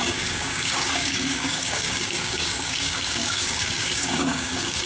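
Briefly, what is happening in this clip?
Water running steadily from a tap into a sink, with a few light knocks and clicks.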